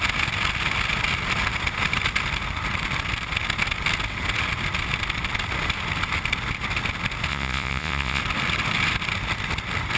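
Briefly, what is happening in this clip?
Freefall wind rushing steadily over a helmet-mounted camera's microphone, heavy low buffeting.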